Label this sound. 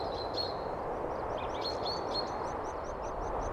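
bird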